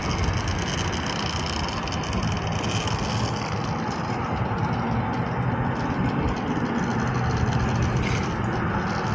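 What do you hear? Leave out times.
Axial SCX10 Pro radio-controlled rock crawler's electric motor and geared drivetrain whirring at crawling speed as it climbs a rock ledge, swelling and easing with the throttle.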